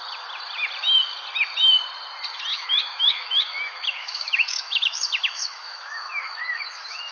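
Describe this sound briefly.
Many songbirds chirping and singing in quick, overlapping phrases, over a steady high-pitched tone and a soft hiss.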